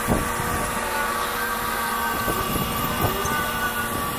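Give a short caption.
Swimming pool filter pump's electric motor running with a steady hum while it draws water through the pool vacuum. A few short knocks break through.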